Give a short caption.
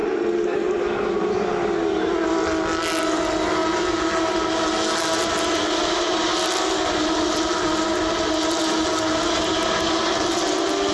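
Porsche 911 GT3 Cup race cars with flat-six engines running at high revs in a pack, one continuous engine note with slight, slow changes in pitch.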